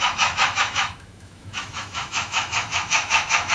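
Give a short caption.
Sound decoder of a Märklin H0 BR 94 (Prussian T 16.1) model steam locomotive playing its running sound.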